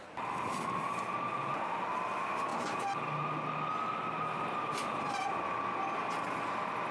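A distant emergency siren holds one long, slowly wavering tone over city traffic. A few short metal clunks come from a clothes-donation bin's drop chute being worked.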